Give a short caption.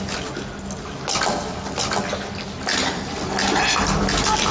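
Footsteps of a group of men walking over gritty ground.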